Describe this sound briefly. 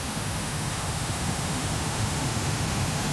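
Steady even hiss with a faint low hum beneath it, growing gradually louder throughout.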